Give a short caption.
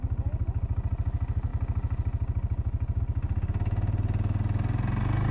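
ATV engine idling steadily.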